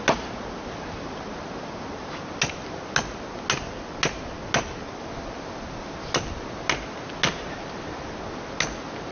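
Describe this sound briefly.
Hatchet chopping a point onto a wooden stake.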